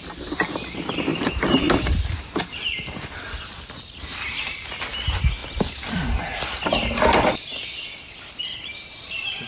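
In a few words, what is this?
bird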